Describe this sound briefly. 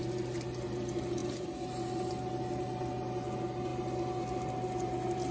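Handheld shower head spraying water steadily, with a steady hum underneath.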